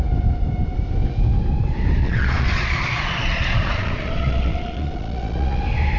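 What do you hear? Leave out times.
Electric go-kart motor whining.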